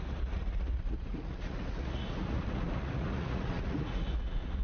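Loud wind buffeting the microphone with a low road rumble, recorded from a moving car in traffic.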